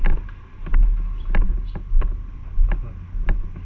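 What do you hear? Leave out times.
Irregular clicks, knocks and low thumps from a carried action camera being handled and moved about, over a steady low hum.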